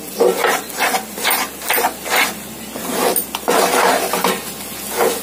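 Wooden spatula stirring and scraping a thick milk-powder kova mixture around a nonstick pan, in faint, irregular strokes about twice a second.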